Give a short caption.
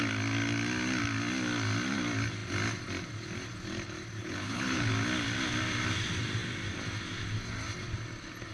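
Racing quad's engine heard on board, revving up and down continuously as it is ridden hard around a dirt motocross track.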